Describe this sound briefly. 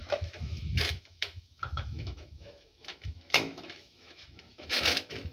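Handling noises from PVC conduit and hand tools being picked up and moved on a gravel-strewn floor: a run of irregular knocks, clicks and scrapes.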